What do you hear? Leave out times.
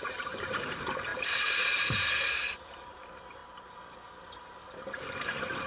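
Diver breathing through an open-circuit scuba regulator underwater.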